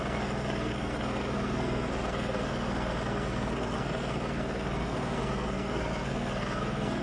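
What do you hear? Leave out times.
Tractor engine running steadily under way, heard from inside the cab, with a faint higher whine above the engine note.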